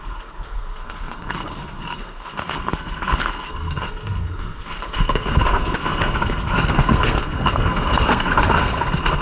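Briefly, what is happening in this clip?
Close handling noise of ice-fishing gear: rustling and light clicks from the rods, reel and clothing as two rods are jigged.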